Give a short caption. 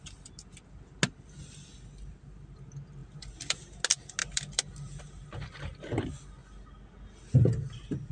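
Inside a car.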